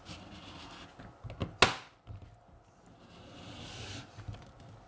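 A Tracksetta track-setting gauge being pushed along flexible model railway track, with soft sliding and scraping, a few small clicks and one sharp knock about two seconds in.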